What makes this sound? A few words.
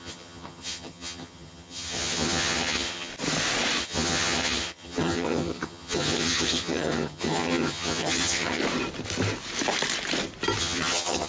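slime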